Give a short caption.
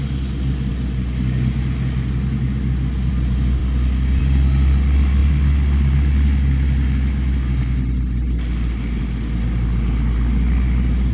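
Belarus 3022 tractor running steadily while mowing with a KMR-9 front-and-side mower combination, a continuous low drone.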